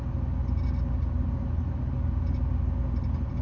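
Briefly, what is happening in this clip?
Steady low mechanical hum made of several held tones.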